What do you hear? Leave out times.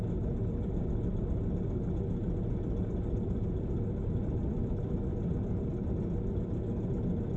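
Log truck's heavy diesel engine idling steadily, a constant low drone that does not change.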